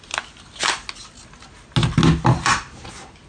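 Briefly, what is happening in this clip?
Handling noises from an old Makita 6222D 9.6 V cordless drill driver: scattered clicks and knocks of its plastic housing and chuck as it is turned over in the hand.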